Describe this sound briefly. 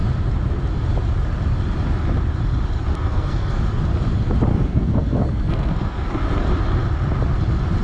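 Wind rushing over the microphone of a camera riding on a 3000 W electric bike at speed, a steady loud rush with no engine note.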